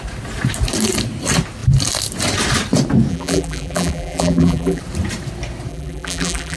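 Pink Nickelodeon slime being squeezed, folded and stretched by hand on a tabletop, giving irregular wet squishes, pops and crackles. They come thickly through the middle, with one more near the end.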